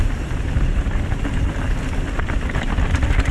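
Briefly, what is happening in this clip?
Mountain bike rolling down a dirt trail: a steady, loud rumble of tyres on the ground and wind on the camera's microphone, with a few sharp knocks from the bike over bumps.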